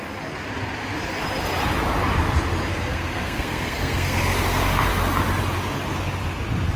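A car passing by in the street, its noise building over a few seconds, with a low engine hum, and easing off near the end.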